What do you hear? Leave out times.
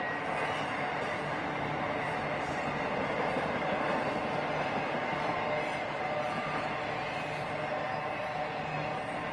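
Intermodal freight train's flatcars loaded with highway trailers rolling steadily past. There is a constant noise of wheels on rail, with steady high squealing tones from the wheels.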